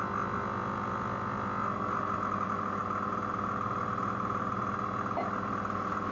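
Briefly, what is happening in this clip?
Small speakers driven by a function generator, vibrating the mirrors of a homemade laser oscilloscope and giving out a steady tone.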